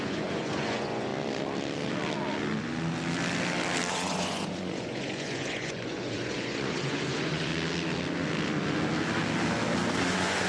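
Several racing motorcycle engines revving hard at once, their pitch rising and falling as the bikes accelerate, shift and brake through the corners.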